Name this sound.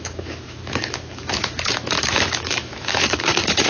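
chip bag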